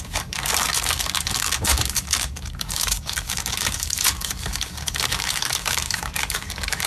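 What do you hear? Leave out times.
Foil wrapper of a Yu-Gi-Oh trading-card booster pack crinkling and tearing as it is ripped open by hand, with dense crackling.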